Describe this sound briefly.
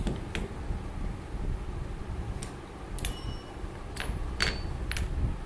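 Pneumatic impact gun running, spinning a 24-volt truck alternator by its pulley nut to test whether it charges. It makes a steady low rumble, with a thin high whine and about ten sharp clicks and knocks scattered through it.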